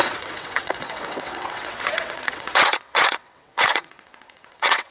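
Airsoft rifle firing single shots as sharp cracks: a couple of fainter ones early, then four loud ones in the second half, about half a second to a second apart.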